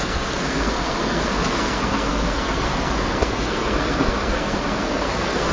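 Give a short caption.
Waterfall rushing steadily, an even wash of water noise.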